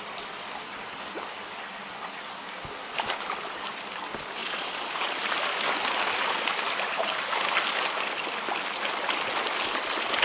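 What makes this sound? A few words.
fish splashing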